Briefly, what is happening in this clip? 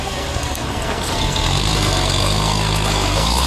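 Tractor's diesel engine running under load as its front blade pushes out a tree stump, revving up and easing off in three louder surges.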